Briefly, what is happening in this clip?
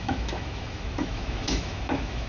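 Meat cleaver chopping marinated goose on a thick wooden chopping block: about seven sharp, unevenly spaced chops.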